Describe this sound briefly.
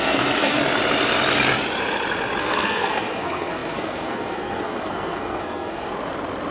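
Steady low drone of the passing container ship YM Together's engines and machinery.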